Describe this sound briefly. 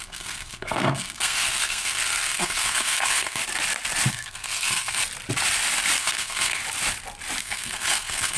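Plastic bubble wrap crinkling and rustling as it is cut with scissors and pulled off a box.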